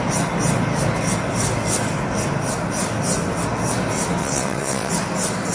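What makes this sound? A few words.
pen on paper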